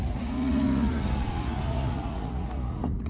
Sound effects > Vehicles
VEHWndw-Samsung Galaxy Smartphone Car, Electric Window, Down Nicholas Judy TDC
An electric car window going down.
car, down, electric, Phone-recording, window